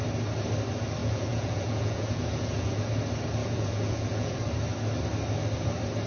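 Steady low hum with an even hiss over it, unchanging throughout: the background noise of a machine running in the room.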